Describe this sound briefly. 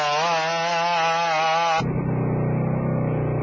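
Boston Dynamics BigDog robot's two-stroke engine and hydraulic power unit running with a loud, steady buzz whose pitch wavers up and down as the legs work.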